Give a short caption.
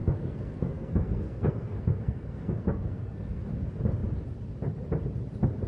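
Aerial fireworks shells bursting in quick, overlapping booms that run together into a steady rumble, with many sharper bangs through it.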